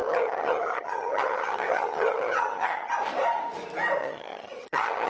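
American Bulldog barking rapidly and continuously, an aggressive outburst guarding its food bowl: a sign of severe food aggression. The barking breaks off for an instant about four and a half seconds in and resumes.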